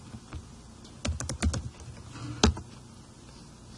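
Computer keyboard typing: a quick run of several keystrokes about a second in, with single taps before and after.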